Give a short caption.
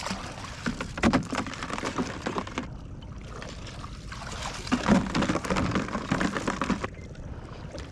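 Water splashing and sloshing as a long-handled crab dip net is swept through the water beside a boat and lifted out, scooping crabs off a trotline.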